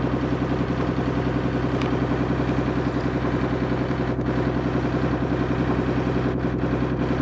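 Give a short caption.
A boat's engine running steadily under way, an even low drone with a fine regular pulse.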